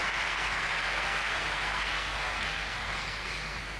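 Congregation applauding, faint and slowly dying away.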